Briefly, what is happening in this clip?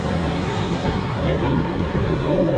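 Mini excavator's diesel engine running steadily under working load during digging, with a high tone in its sound swelling and fading as it works.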